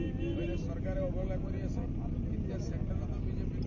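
A man's voice speaking to a gathered crowd, over a steady low background rumble.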